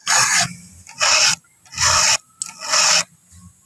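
Chainsaw chain being sharpened with a hand file: four even rasping strokes across the cutters, a little under a second apart.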